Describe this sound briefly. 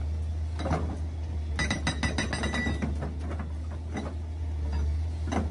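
Komatsu PC210 excavator's hydraulic rock breaker hammering stone in three bursts of rapid blows, over the steady low drone of its diesel engine.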